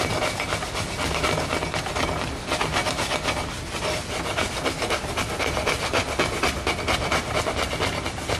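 Putty knife scraping acetone-soaked stickers off a metal oxygen cylinder held in a vise, in quick repeated scraping strokes.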